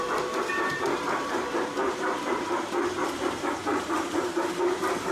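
G scale model steam train running around the track, with a steady rhythmic chuffing and the clatter of its wheels on the rails.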